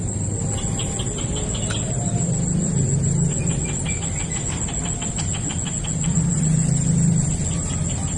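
Insects chirring with a steady high-pitched trill, over a low hum that swells and fades.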